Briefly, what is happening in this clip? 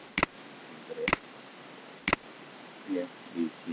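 Four sharp computer mouse clicks.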